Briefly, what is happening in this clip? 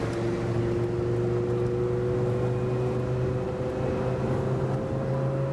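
Lamborghini Gallardo Spyder's V10 engine through a Larini aftermarket exhaust, heard from inside the cabin while driving in traffic.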